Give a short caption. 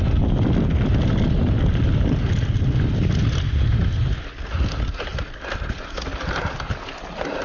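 Mountain bike ridden over a rough, stony dirt trail: tyres rolling and crunching and the bike rattling over rocks, with many short knocks.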